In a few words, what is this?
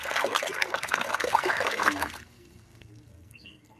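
water splash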